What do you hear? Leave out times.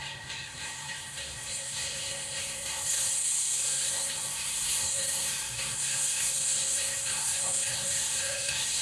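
Small 0-6-0 steam locomotive starting off slowly.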